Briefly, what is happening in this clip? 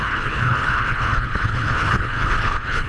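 Skis hissing and scraping over packed, groomed snow on a fast downhill run, mixed with wind rushing over the action camera's microphone; it grows steadily louder as speed builds.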